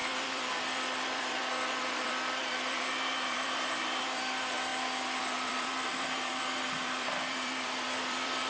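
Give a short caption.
Liectroux LL-305 robot vacuum cleaner running: a steady, unchanging whir with a constant low hum beneath it.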